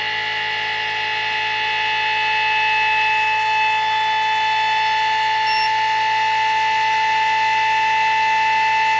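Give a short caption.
Homemade pulse motor running on 12 volts, its rotor and pulsed drive coils giving a steady high-pitched whine.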